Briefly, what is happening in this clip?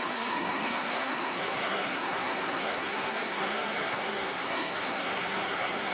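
GB Railfreight Class 73 locomotive 73965 hauling a Network Rail test train slowly past, a loud, steady whooshing running noise without breaks.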